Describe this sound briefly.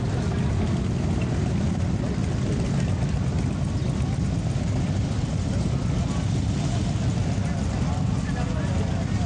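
Cruiser and touring motorcycle engines rumbling steadily as bikes ride slowly past through a crowded street, under the chatter of a large crowd.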